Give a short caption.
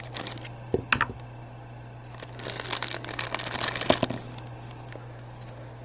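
Thin clear plastic bag crinkling and tearing as a hand works it open to take out a small pre-painted plastic miniature. It comes in several bursts.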